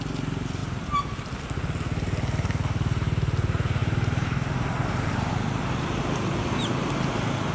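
A motor vehicle's engine running nearby, a steady low rumble that swells about one and a half seconds in and eases off toward the end, with a few short high chirps over it.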